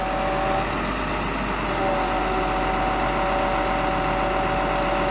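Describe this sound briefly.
Diesel engine idling steadily.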